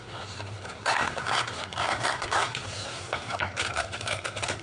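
A sheet of plain copier paper being torn by hand in a series of short, irregular rips, starting about a second in.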